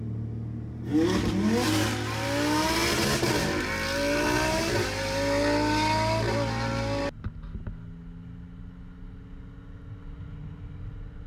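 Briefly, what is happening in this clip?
Lamborghini Huracán's V10 accelerating hard, its pitch climbing in a string of rising sweeps broken by upshifts. After a cut it settles to a lower steady drone.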